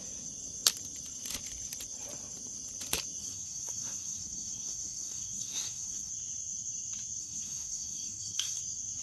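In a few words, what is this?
insects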